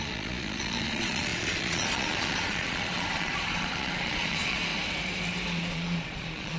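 A toy train running on plastic track and passing close by, its small motor whirring and its wheels and wagons clattering over the track. The clatter is loudest about one and a half seconds in, then settles to a steady run.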